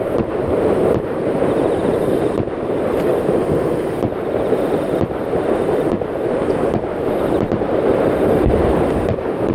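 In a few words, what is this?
fireworks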